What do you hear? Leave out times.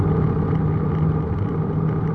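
Roland Aircraft Z602 ultralight's propeller engine running steadily at taxi power, heard from inside the cockpit.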